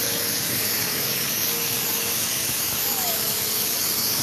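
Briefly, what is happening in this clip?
Steady loud hiss of a snow machine blowing cold air and artificial snow.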